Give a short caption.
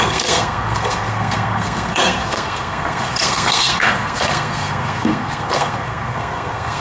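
Irregular metallic clanks, knocks and scrapes of a Harbor Freight manual tire changer's steel demount bar being levered around the center post to work a tire bead off an aluminum rim, with the bar grinding against the rim.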